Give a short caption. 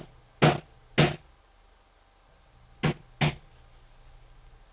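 Scattered clicks of a computer mouse and keyboard keys, some in quick runs of two or three, over a faint low hum that comes and goes.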